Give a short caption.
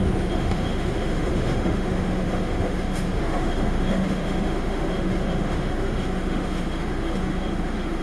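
Mercedes-Benz Actros 3340 dump truck's V6 11.9-litre turbodiesel running as the truck manoeuvres, with its reversing alarm sounding a steady train of high-pitched beeps.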